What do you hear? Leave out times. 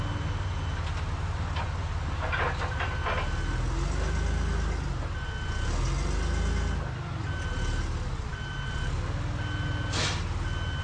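Propane Hyster forklift engine running and revving as it lifts and carries a heavy cable reel, with its reversing alarm beeping steadily in an even rhythm. A few sharp knocks come through.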